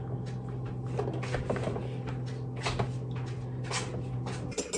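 Dual coffee maker running with a steady low hum while it is run to clean out its single-serve brewer; the hum cuts off near the end. Light clicks and taps from handling the machine sound over it.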